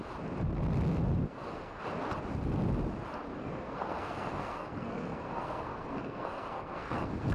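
Steady rush of wind over the microphone of a camera riding on a high-power model rocket in flight.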